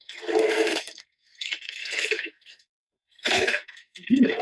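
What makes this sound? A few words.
seeds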